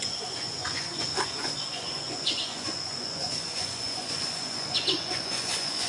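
Steady high insect drone, one unbroken thin tone, with short faint high squeaks about two and a half seconds in and again near the end.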